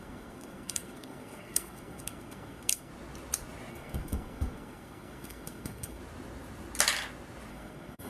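Small clicks and scratches of a dental pick working inside a hollow plastic action-figure leg, picking out crumbled old rubber joint material. A couple of soft low thumps come about halfway through, and a longer scraping rustle near the end.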